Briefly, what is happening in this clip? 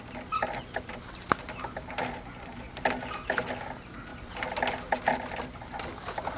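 Thin bamboo strips clicking, ticking and scraping against each other as they are threaded and pressed into a hexagonal basket weave by hand, with a few sharper snaps and short runs of rapid clicks.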